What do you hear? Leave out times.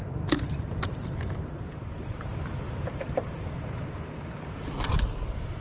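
Low, steady rumble of light wind on the microphone, broken by a few sharp clicks and knocks.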